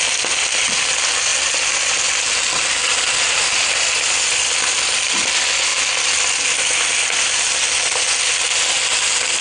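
Skinless chicken thighs sizzling steadily as they brown in a little olive oil in a stainless steel pan on medium-high heat, with light clicks of metal tongs against the pan as the pieces are moved.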